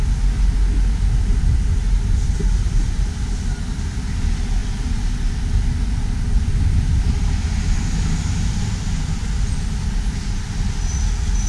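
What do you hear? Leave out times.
Road traffic.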